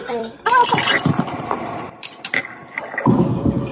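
A metal spoon scooping sugar and clinking against the containers, with two sharp clinks a little after two seconds in. Near the end, milk tea starts pouring from a pitcher into a mug.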